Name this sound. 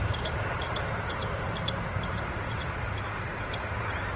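crossing bell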